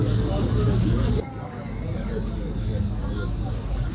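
Background chatter of several people talking at once. It cuts off abruptly about one and a half seconds in to quieter, more distant voices over a low steady hum.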